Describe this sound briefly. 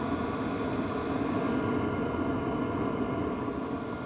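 Exhaust of a 5 kW Chinese diesel air parking heater running, heard at the outlet through a stainless exhaust muffler: a steady rushing noise with a faint high-pitched tone.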